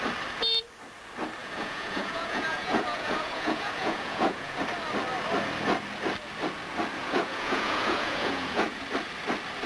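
Steam locomotive working under power: a regular chuffing exhaust beat of about two and a half beats a second over a steady hiss of steam. The sound briefly cuts out about half a second in.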